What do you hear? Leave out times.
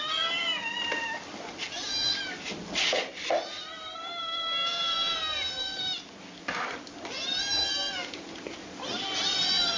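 Several hungry kittens meowing over one another in high, arching calls with hardly a break, begging to be fed.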